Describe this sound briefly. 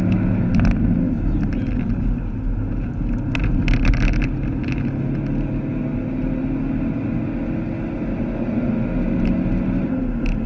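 Vauxhall Astra VXR's turbocharged 2.0-litre four-cylinder engine driven hard at track speed, its pitch rising and falling as it accelerates and changes gear, over steady road and tyre rumble, heard inside the cabin.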